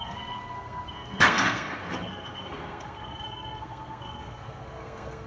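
Compact Mariotti electric forklift driving off, its motor giving a steady hum and a faint whine that sinks slightly in pitch, with a thin high tone that drops out now and then. About one and a half seconds in there is a single loud, short burst of noise that fades over about half a second.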